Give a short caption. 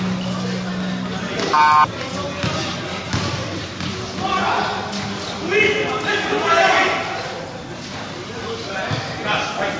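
Basketball game on a hard outdoor court: the ball bouncing as it is dribbled.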